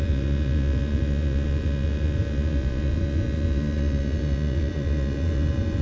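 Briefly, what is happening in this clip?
Boeing 737-800's CFM56-7B turbofan engines heard from inside the cabin during the climb after takeoff: a steady low rumble with a steady fan hum and several high whining tones above it.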